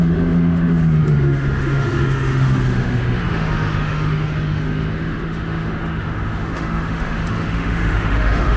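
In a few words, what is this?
car engine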